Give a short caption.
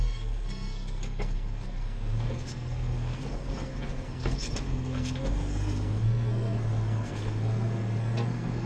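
Diesel engine of a JCB backhoe loader heard from inside the cab, running loud and revving up several times as the loader works.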